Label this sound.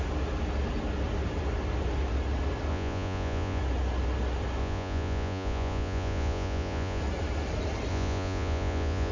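truck engine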